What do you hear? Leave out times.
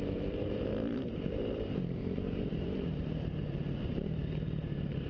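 Engine of a vehicle driving across snow-covered ice, heard close up. Its pitch rises and falls several times as the throttle changes, over a steady low rumble.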